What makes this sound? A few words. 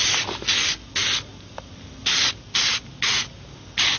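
spray paint can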